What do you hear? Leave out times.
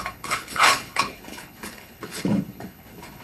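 Metal spoon scraping and clinking against the inside of a clay mortar, scooping freshly pounded papaya salad out onto a plate, in a handful of separate scrapes and knocks.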